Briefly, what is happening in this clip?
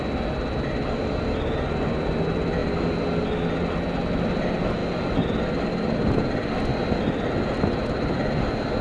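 Engine and road noise inside a moving car's cabin, growing louder as the car picks up speed.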